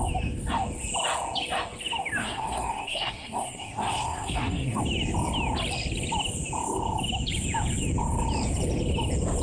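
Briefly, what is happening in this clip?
A wild bird and insect chorus: many birds call with short, repeated downward-sweeping whistles and chirps over a steady high insect trill.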